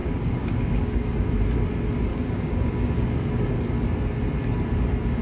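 Steady low drone of running machinery with a faint steady hum over it.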